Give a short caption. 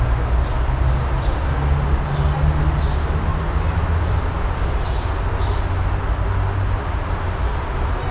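Steady low rumble and hum of a tram standing at a station platform, over city traffic noise.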